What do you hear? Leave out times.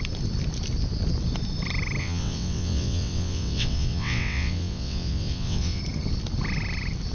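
Wood campfire crackling with scattered sharp pops over a steady low rush of flames.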